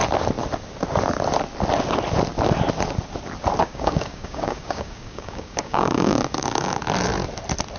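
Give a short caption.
A leaf-print zip pouch being zipped and handled right against an earphone microphone. It makes irregular scratchy clicks and rustles.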